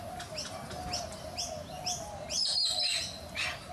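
Galahs calling: a stream of short, high-pitched chirps, several a second, thickest and loudest just past the middle, over a faint steady drone.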